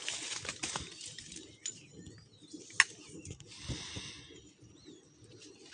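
Rustling and crackling of dry leaf litter as a man crouches and handles things on the ground, in short bursts about a second in and again around four seconds, with a sharp loud click about three seconds in.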